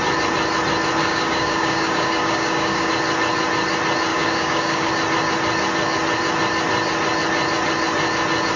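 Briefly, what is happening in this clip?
Milling machine running on power feed, its cutter cutting a valve seat insert recess into a standard 850cc A-series cast-iron cylinder head: a steady hum holding several fixed tones over a noisy cutting hiss.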